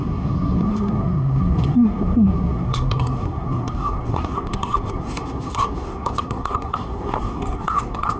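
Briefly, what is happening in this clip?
A wooden spoon scraping and clicking against a small plastic yogurt cup as yogurt is scooped out and eaten.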